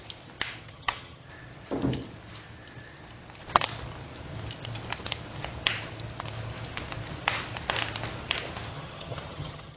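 Wood fire burning in a fireplace, crackling with sharp pops scattered irregularly over a steady low rush. About one and a half seconds in there is a falling whoosh.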